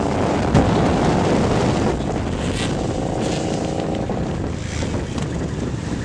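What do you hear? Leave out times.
Mirage 250 motorcycle engine running under way, heard from a camera on the bike.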